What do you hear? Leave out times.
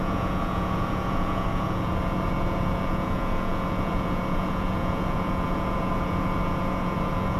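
Bristell light aircraft's piston engine and propeller droning steadily in the cockpit during the climb after takeoff.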